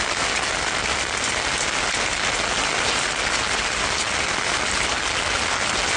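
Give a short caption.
Steady rain falling on hard surfaces, with a few sharp drips or knocks scattered through.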